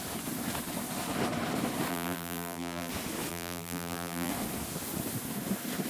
Snowboard Slide Loop Mono 04
Snowboard - Loop.
Other Snowboard loops:
Gear: Tascam DR-05.
field-recording, glide, gliding, ice, loop, slide, sliding, snow, snowboard, winter, winter-sport